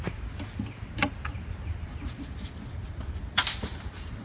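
Scattered light clicks and ticks, then a short scraping rustle about three and a half seconds in, over a low steady rumble.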